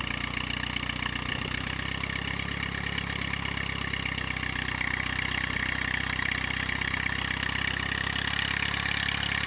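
1946 Case VAC tractor's four-cylinder engine running steadily as the tractor drives along in road gear.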